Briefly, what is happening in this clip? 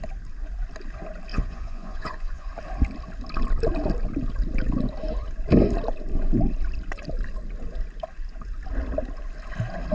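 Muffled underwater sound picked up by a camera below the surface: water gurgling and sloshing, with a few sharp knocks.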